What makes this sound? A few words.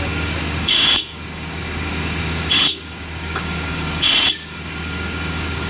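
motorcycle horn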